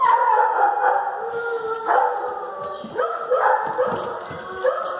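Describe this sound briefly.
Several dogs barking repeatedly.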